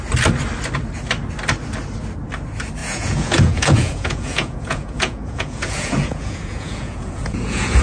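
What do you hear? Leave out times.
Irregular sharp clicks and knocks of a uPVC door's lock being worked by hand.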